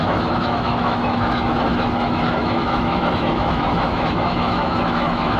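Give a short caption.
Tinplate electric model trains running on three-rail metal track: a steady whir of motors and gears with rapid clicking of wheels over the rail joints.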